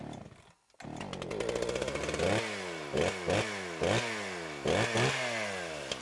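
Chainsaw pull-started: one short tug of the starter cord, then the engine catches about half a second in and is revved in sharp throttle blips, the pitch climbing and then falling away after each, about six or seven times.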